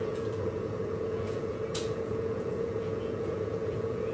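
Steady low hum of a running appliance or motor, with a couple of light clicks about one and a half and two seconds in.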